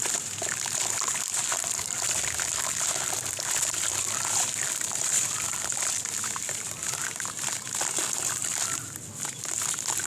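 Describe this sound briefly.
A wet sand-cement block crumbling in the hands over a basin of water: continuous gritty crunching and crackling, with crumbs splashing and water sloshing in the basin.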